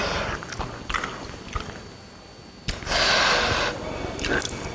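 Close-miked eating by hand: chewing and small mouth clicks, with a loud hissing rush of noise about a second long a little past halfway.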